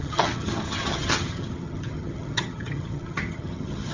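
Paintbrush strokes and dabs on paper, a handful of short, soft strokes over a low steady room hum.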